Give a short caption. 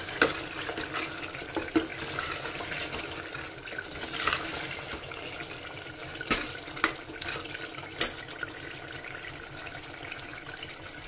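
Kitchen tap water running steadily into a sink, with occasional sharp knocks and clatters.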